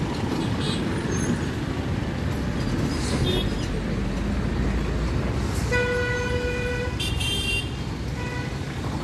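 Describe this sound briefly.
Road traffic with a bus, a truck and motorbikes passing close, and vehicle horns honking several times.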